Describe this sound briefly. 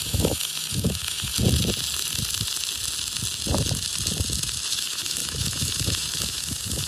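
Stick-welding arc burning a 3/32-inch 7014 electrode.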